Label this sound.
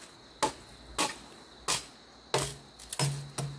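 knocking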